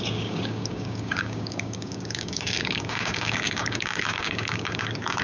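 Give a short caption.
Baking soda and vinegar reaction with washing-up liquid fizzing as a thin jet of foam sprays up from a small pipe in a bottle's bung.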